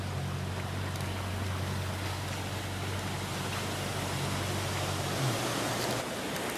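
A boat's engine humming steadily under a wash of surf breaking on rocks and wind noise; the engine hum drops out about six seconds in, leaving the rushing noise.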